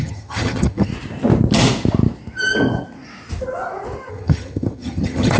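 Footsteps and camera-handling knocks while walking through a house, with a brief high squeak about two and a half seconds in.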